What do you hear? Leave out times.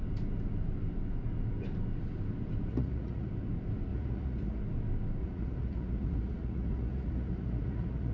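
Inside a double-decker bus under way: a steady low rumble of engine and road noise, with a few light clicks and rattles.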